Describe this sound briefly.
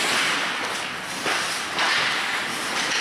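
Ice hockey play heard from rink level: skate blades scraping and carving the ice.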